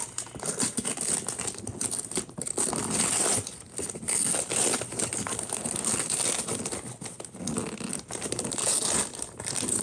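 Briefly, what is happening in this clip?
Wrapping paper being torn by hand off a gift box, in a run of uneven rips and crinkles.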